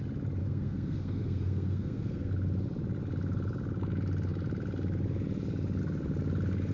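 Two-wheel walking tractor's single-cylinder diesel engine running steadily as it pulls a loaded trailer.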